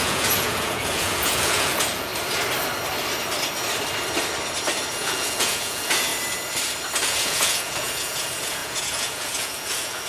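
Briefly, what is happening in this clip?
Freight cars rolling slowly past on the rails: empty autoracks and intermodal container well cars, with wheels clicking over rail joints and a faint high wheel squeal.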